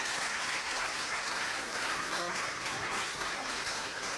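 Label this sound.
applause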